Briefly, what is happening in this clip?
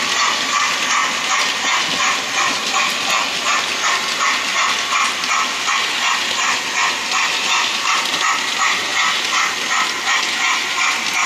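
Model steam locomotive hauling a goods train.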